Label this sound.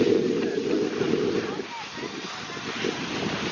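wind noise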